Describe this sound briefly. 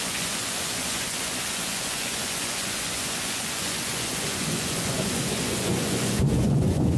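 Heavy downpour: a sudden shower of rain hissing steadily on paving and trees.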